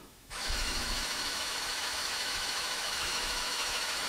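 Small electric motors of a remote-controlled brick-built toy crane running steadily with a thin whine. The sound drops out briefly, then starts again with a click just under half a second in.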